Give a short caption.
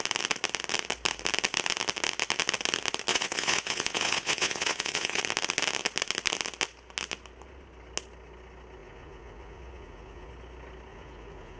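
Ground fireworks fountain spraying with a steady hiss.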